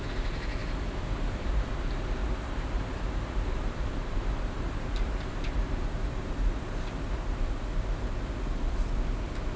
kleine nebengasse am sonntag nachmittag im herbstwind, blättern fliegen und rascheln, wenige passanten, die lüftung der tiefgarage
soundmap nrw
social ambiences/ listen to the people - in & outdoor nearfield recordings
kolpinghaus, garagenzufahrt